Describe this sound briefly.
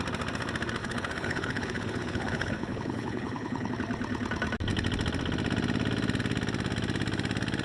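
Two-wheel walking tractor's single-cylinder diesel engine chugging steadily under load as it hauls a trailer of rice sacks through deep mud.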